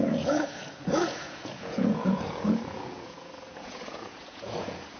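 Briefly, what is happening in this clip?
A colony of sea lions on shore rocks calling.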